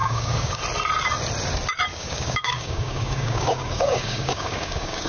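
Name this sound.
frying meat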